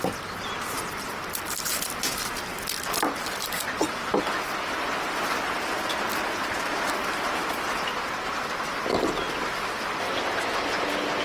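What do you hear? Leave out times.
Steady background hiss with a few scattered knocks.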